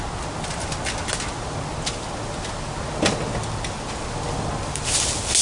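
A few light knocks as a six-pack of beer cans is set on top of a box, then footsteps crunching in dry leaf litter near the end, with one sharp crunch or knock the loudest.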